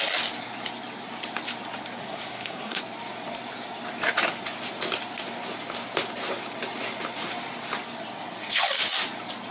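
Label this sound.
tape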